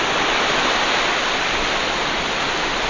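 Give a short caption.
Ocean surf breaking and washing up a sandy beach.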